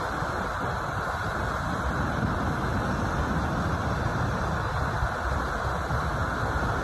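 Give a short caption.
A waterfall dropping in two steps over rock into a shallow pool: a steady rushing noise that holds an even level throughout.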